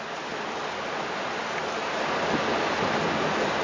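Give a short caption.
Steady rushing of wind and sea heard from the deck of a ship under way, slowly growing louder.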